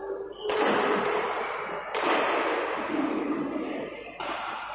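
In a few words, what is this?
badminton racket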